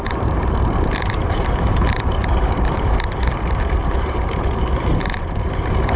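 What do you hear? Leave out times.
Wind buffeting a bicycle-mounted camera's microphone while riding, with tyre noise from the pavement and frequent short clicks and rattles.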